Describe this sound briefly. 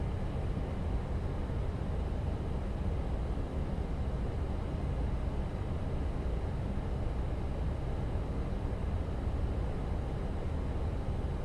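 Steady flight-deck noise of an Airbus A320 in flight: an even rush of airflow and ventilation with the engines' drone underneath, heaviest in the low end, with a faint high steady tone.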